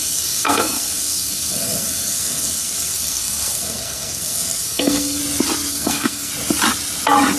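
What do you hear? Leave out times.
Frozen Cajun trinity of onion, celery and bell pepper sizzling in bacon grease in a cast iron jambalaya pot, stirred and scraped with a wooden paddle.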